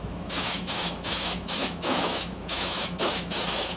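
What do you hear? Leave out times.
Compressed-air undercoating spray gun with a long wand spraying Fluid Film rust inhibitor.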